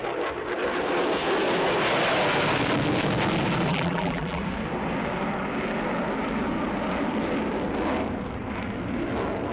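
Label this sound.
jet engine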